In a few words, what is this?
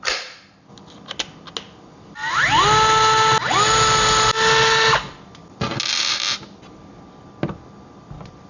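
power drill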